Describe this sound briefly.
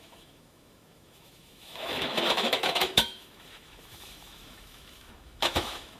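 A wooden pole scraping and rubbing against canvas as it is pulled out of the top of a Savotta Hawu 4 hot tent, with tent fabric rustling.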